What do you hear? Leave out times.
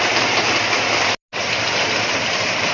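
Steady rush of water splashing into a koi pond from an inflow or small waterfall, with a low hum underneath.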